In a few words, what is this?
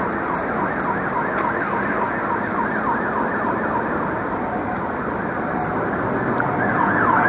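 siren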